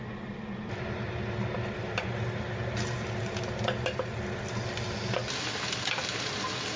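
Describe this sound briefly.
Sliced onion frying and sizzling in oil in an enamelled cast-iron Staub pan, stirred with a wooden spatula that scrapes and taps against the pan.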